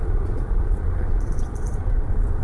Behoes Ln, Reading, UK - Behoes Lane Meditation
Meditation on Behoes Lane in Woodcote looking out over the Thames and Moulsford with Didcot power station in the distance. The shifting drone of a lawn mower is prominent throughout most of the recording punctuated in the foreground with birds and the scurrying of two rats that were intrigued by my presence. Recorded on a Sound Devices 788T with a pair of Sennheiser 8020s either side of a Jecklin Disk.